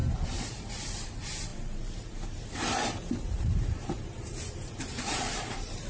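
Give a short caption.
Dry, dusty sand being crumbled and rubbed between hands, giving a hissing, scraping sound in repeated strokes.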